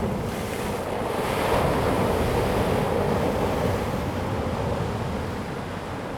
南田村, Daren Township - Sound of the waves
Sound of the waves, In the circular stone shore, The weather is very hot
Zoom H2n MS +XY